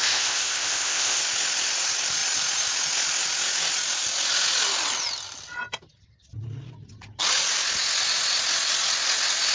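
Angle grinder grinding rust off an iron pipe, running steadily; about four and a half seconds in it winds down with a falling whine and stops. After a short quiet spell it is running at full speed again, starting abruptly, about seven seconds in.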